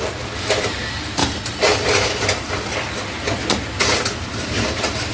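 Bread pieces deep-frying in hot ghee in a steel pot: a steady sizzle with irregular pops and crackles, a few each second.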